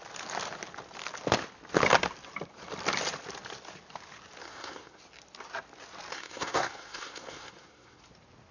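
Bark being pried and peeled by hand off a dead birch log: irregular dry crackling and tearing with a few sharper cracks, dying down near the end.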